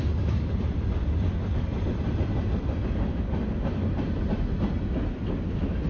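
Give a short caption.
Freight cars of a CSX manifest train rolling past, with a steady rumble and wheels clicking over the rail joints.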